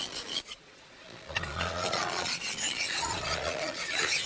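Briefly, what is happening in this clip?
A steel knife blade being sharpened by hand on a natural whetstone: repeated scraping strokes of steel on stone.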